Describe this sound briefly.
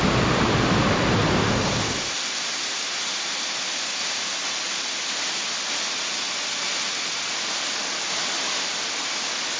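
Waterfall water rushing and splashing into a pool, a steady loud hiss.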